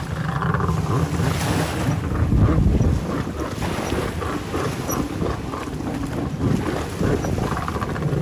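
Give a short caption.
Jet ski engine running on the water.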